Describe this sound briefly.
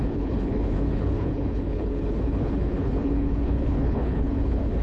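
Freight train running: a loud, steady rumble that carries on without a break.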